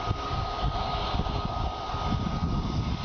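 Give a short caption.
Airbus A350's Rolls-Royce Trent XWB turbofan engines running at low power as the airliner rolls on the ground.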